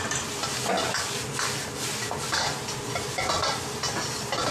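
A metal wok spatula scraping and turning cucumber strips with dried shrimp in a round-bottomed wok, about a stroke a second, over a steady sizzle of frying.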